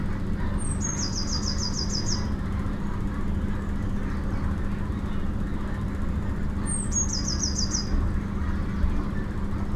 Fen Lane, Eye, Suffolk, UK - the caged and the free
Fen Lane is a narrow corridor offered to wildlife running tight between the sterile silence of regimented, commercial orchards, and the putrid smell of an industrial poultry unit. Poultry can be heard incessantly over their heated, ventilated housing. In stark contrast, wild birds sing freely among the abandoned hazel coppice and large ivy-clad willow and oaks of the lane.
East of England, England, United Kingdom, 29 April